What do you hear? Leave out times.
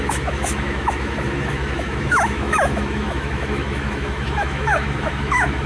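Week-old chocolate Labrador puppies whimpering while they nurse: short, high squeaks that fall in pitch, scattered through.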